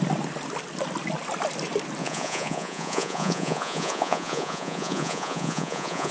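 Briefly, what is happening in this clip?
Small waves lapping and sloshing against shoreline rocks, an uneven run of little splashes.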